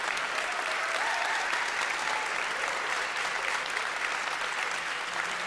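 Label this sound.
applause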